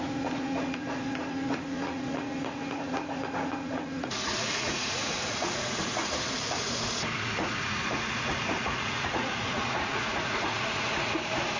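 Workshop machine noise: a steady hum with quick tapping, then a loud steady hiss that starts suddenly about four and a half seconds in and stops suddenly near the end.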